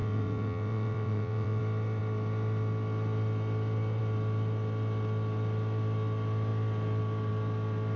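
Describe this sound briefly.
A sailboat's inboard engine running at a constant speed while motoring: a steady, unchanging low drone.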